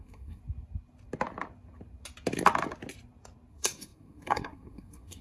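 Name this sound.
kitchen utensils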